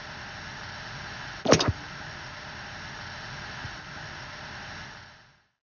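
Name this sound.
hiss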